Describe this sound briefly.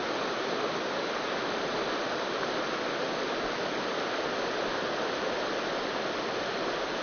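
Rocky river flowing fast over boulders: a steady, even rush of water.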